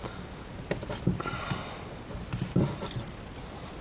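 Side cutters snipping and prying at a cable's rubber outer boot and braiding: a few sharp clicks and snips with faint rustling between, the sharpest about two-thirds of the way in.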